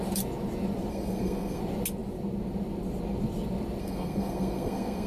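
Cabin noise of an Airbus A321-211 taxiing after landing: the CFM56 engines at idle and the airflow give a steady low hum. Two sharp clicks, about half a second and about one and a half seconds in.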